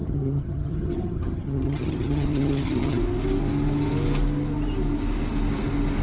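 CAT loader's diesel engine running steadily as it works, pushing snow. Its pitch rises and falls in places as the revs change.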